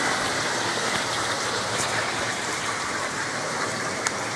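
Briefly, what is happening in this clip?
Steady rushing hiss like running water, with a few faint clicks and taps over it.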